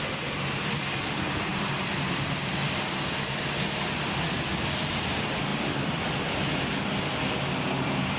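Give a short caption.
Twin GE CF34-8E turbofans of an Embraer 170 at take-off thrust during its take-off roll: a loud, steady jet engine noise.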